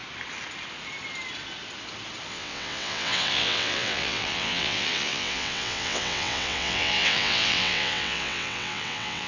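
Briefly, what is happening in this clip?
Road traffic passing.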